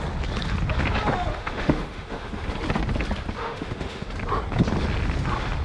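Mountain bike ridden fast down a dirt and rock forest trail, heard from a helmet camera: wind buffeting the microphone, with tyres running over dirt and leaves and frequent sharp knocks and rattles from the bike over roots and rocks.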